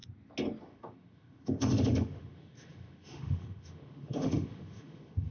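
Handling clunks and scrapes from a hand nut driver and the oil pan as the dipstick adapter's bolts are tightened: about five separate knocks, the loudest about two and about four and a half seconds in.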